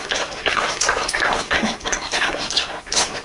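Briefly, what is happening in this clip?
Several puppies lapping milk from a round stainless-steel feeding dish: many quick, irregular wet licks and slurps.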